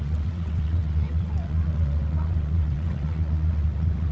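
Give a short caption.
A passenger ship's engine running with a steady low drone as the boat gets under way, heard from the open deck.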